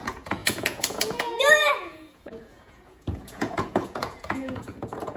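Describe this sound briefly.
A marble clicking and rattling down a run of cardboard tubes taped to a cardboard board, in two spells of quick light clicks with a pause between them.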